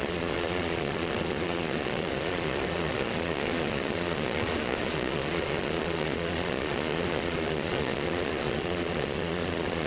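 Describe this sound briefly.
Ultralight trike's pusher engine and propeller running steadily in flight, at an even pitch and level throughout.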